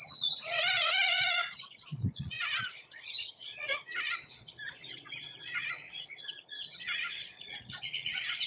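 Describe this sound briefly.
Little corellas screeching.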